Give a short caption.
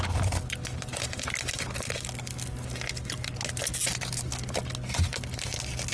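Close-up crunchy chewing and biting of fried food.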